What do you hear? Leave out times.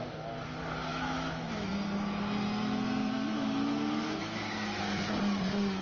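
Classic Mini's four-cylinder engine revving hard through a slalom run, its pitch repeatedly climbing and dropping as it accelerates, shifts and brakes for the cones.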